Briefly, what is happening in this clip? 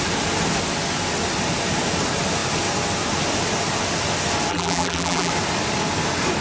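Cabin noise of an Orion V transit bus gathering speed on a wet highway: a steady rush of tyres on wet road with a drivetrain whine rising slowly in pitch.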